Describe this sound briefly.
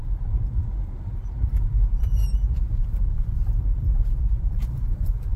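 Road noise heard inside a moving car's cabin: a steady low rumble of engine and tyres, with light clicks and rattles now and then.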